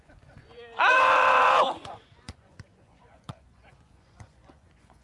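A loud, held shout, under a second long, about a second in, with a few faint short knocks before and after it.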